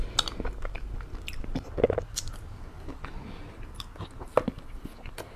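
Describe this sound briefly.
Close-miked chewing and mouth sounds of a person eating soft chocolate mousse cake with jam, with many scattered sharp clicks.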